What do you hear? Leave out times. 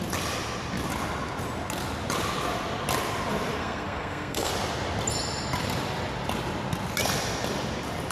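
Badminton rally: sharp racket strikes on the shuttlecock at irregular intervals, with short squeaks of court shoes on the hall floor and a constant background hum echoing in a large sports hall.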